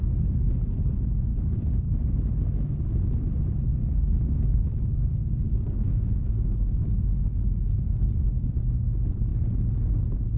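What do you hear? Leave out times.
Honda ADV160 scooter's single-cylinder engine running steadily while riding, over a constant low rumble.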